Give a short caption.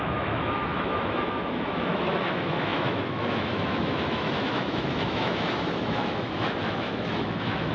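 Jet airliner's engines.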